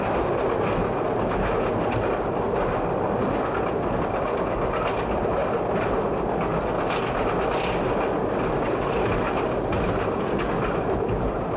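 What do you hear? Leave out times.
Chicago 'L' rapid transit train running along elevated track: steady running noise with the wheels clicking over rail joints.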